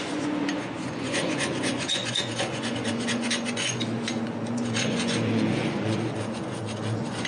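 Rust and road grime being scraped and scrubbed off the face of a car's steel front wheel hub: a continuous rasping rub with scattered clicks, and two sharp ticks a little over one and a half seconds in.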